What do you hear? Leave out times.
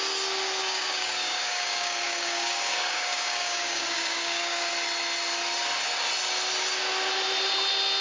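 Table saw running and cutting wood: a steady whine whose pitch wavers and dips as the blade takes the cuts.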